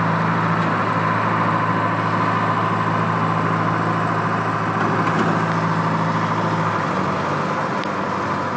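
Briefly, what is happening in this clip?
Engine of a small self-propelled track maintenance machine running as it travels along the rails.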